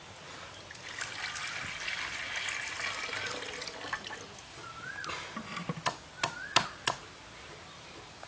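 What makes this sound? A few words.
pouring water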